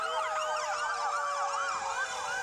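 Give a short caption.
Many fire-truck sirens sounding at once, overlapping: fast yelping sweeps mixed with slower rising and falling wails, with truck engines running underneath.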